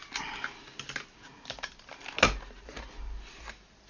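Clear plastic clamshell of a Scentsy wax bar being handled and pried open: scattered plastic clicks and crackles, the loudest about two and a half seconds in.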